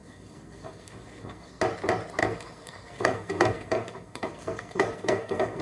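A wooden spatula stirring thick custard and bread crumbs in a kadhai, in quick repeated strokes at about three a second that begin about one and a half seconds in after a quieter start.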